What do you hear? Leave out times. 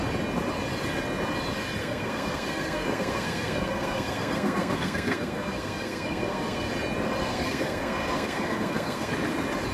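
Freight train of tank cars passing at speed: a steady loud rumble of steel wheels on rail, with a rhythmic clatter as the wheels cross rail joints. A thin, steady high tone sits over it.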